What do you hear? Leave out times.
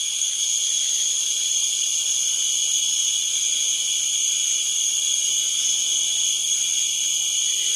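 A loud chorus of crickets trilling steadily and without a break, at a high pitch.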